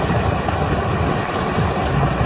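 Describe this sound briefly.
Water pouring from a pipe outlet into a pond, a steady rushing splash.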